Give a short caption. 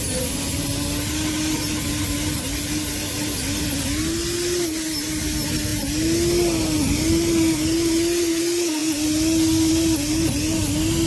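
Electric angle grinder running with an abrasive attachment against the metal trolley, scouring off rust and muck: a steady motor whine that sags in pitch several times, over a constant high scraping hiss.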